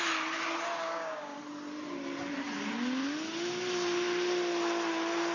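Drift car (Toyota Supra body) held at high, fairly steady revs while its spinning rear tyres squeal. The engine note sags about two and a half seconds in and climbs back up.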